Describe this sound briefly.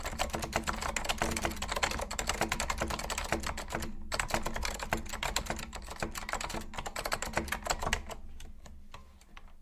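Continuous typing on a 1995 Apple Extended Keyboard II (M3501) with dampened white ALPS switches: a dense stream of key clicks with a few brief pauses.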